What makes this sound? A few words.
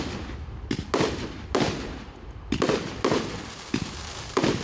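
firework battery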